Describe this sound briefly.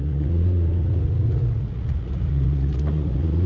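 Peugeot 205 XS's 1.4-litre carburetted four-cylinder engine, heard from inside the cabin, idling steadily at a standstill.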